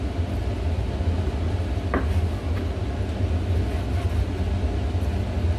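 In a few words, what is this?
knife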